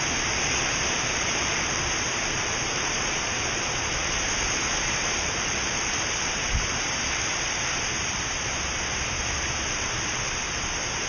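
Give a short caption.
Heavy tropical-storm rain falling steadily in a continuous even hiss, with gusting wind.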